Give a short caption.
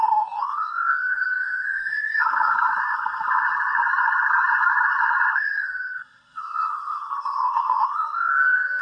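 Whelen HF 60-watt, 12-volt siren module sounding loudly through a chrome horn speaker and switched between tones.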